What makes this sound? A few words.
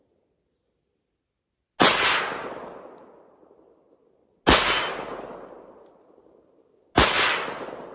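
rifle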